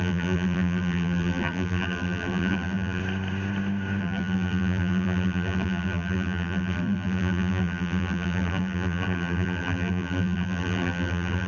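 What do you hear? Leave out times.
Two-stroke Sea-Doo personal watercraft engine running at speed, heard from on board over a rush of wind and water spray.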